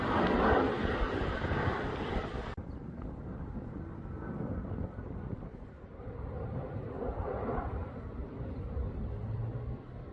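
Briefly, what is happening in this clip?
Loud jet engine noise from a pair of single-engine fighter jets passing overhead.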